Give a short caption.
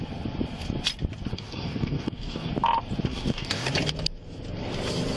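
Cabin noise of a police patrol car on the move: a steady low rumble with irregular crackling and clicks.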